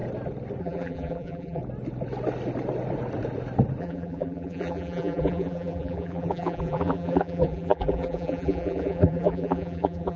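Kayak paddle strokes splashing in the water, with scattered knocks and wind buffeting the microphone.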